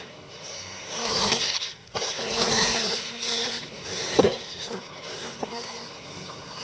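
Radio-controlled monster truck driving on a dirt track, its motor and drivetrain whining up and down with the throttle over tyre and dirt noise, with one sharp knock about four seconds in.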